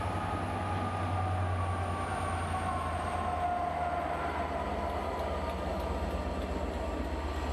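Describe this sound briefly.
A loco-hauled passenger train with a Class 67 diesel locomotive rumbling away past the platform, with a whine that slowly falls in pitch.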